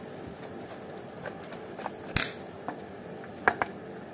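Scattered light clicks and taps of a screwdriver working the screws of a small metal SWR meter case while the case is handled, with one sharper click a little past two seconds in.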